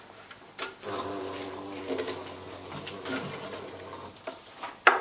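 A person imitating a truck engine with a buzzing drone of the voice for about three seconds, its pitch wavering slightly. A sharp knock follows about five seconds in.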